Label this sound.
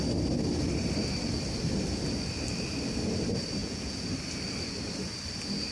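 thunderstorm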